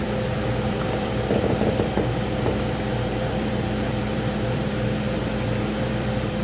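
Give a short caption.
Steady machine hum with a few fixed tones, like a fan or appliance running in the room.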